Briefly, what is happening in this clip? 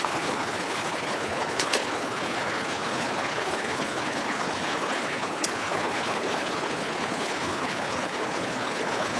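Steady rushing of a shallow, rocky stream flowing.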